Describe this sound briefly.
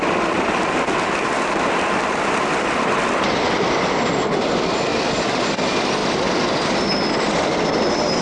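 Busy street traffic.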